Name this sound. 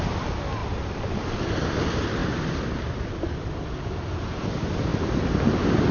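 sea and wind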